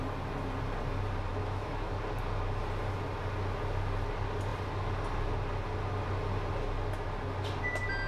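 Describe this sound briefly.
Diesel railcar idling at a station stop with a steady low engine hum.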